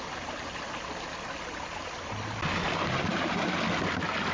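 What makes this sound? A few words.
creek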